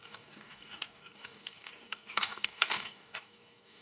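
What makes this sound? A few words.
pistol trigger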